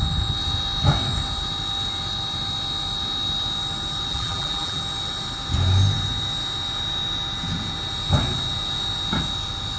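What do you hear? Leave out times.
K-36 steam locomotive No. 489 standing and simmering.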